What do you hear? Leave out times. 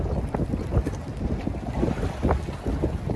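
Gusty wind buffeting the microphone over choppy harbor water slapping against floating docks that are rocking hard, in uneven swells.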